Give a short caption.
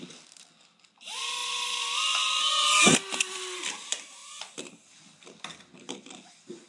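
Small toy quadcopter drone's motors whining at high speed.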